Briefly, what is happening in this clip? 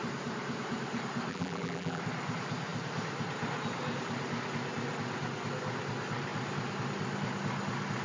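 Engine-driven air compressor running steadily with a rapid, even pulsing beat, charging the foghorn's compressed-air storage tanks.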